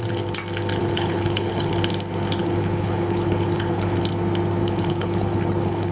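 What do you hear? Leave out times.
Mustard and cumin seeds sizzling in hot oil for a tempering: a steady frying hiss with many small crackling pops. A steady low hum runs underneath.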